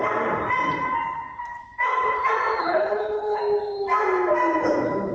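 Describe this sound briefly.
Several dogs howling at once: long, drawn-out howls at more than one pitch, some sliding slowly downward.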